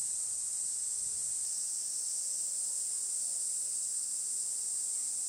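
A loud, steady, high-pitched chorus of summer cicadas, without a break. Low wind rumble on the microphone fades out in the first second and a half.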